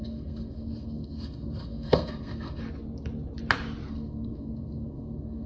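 A dull kitchen knife sawing through a tomato, knocking sharply on the plastic cutting board twice as slices come through, between faint slicing scrapes. A steady low hum runs underneath.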